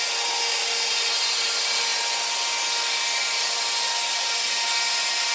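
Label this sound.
chainsaw sawmill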